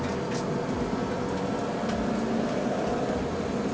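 BMW E30 325i's 2.5-litre inline-six engine heard from inside the cabin, pulling at track pace, with the engine note shifting about halfway through.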